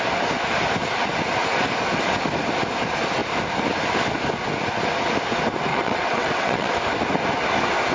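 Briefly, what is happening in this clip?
Passenger train running steadily at speed, heard from an open carriage window: a constant rush of wind and wheel-on-rail noise.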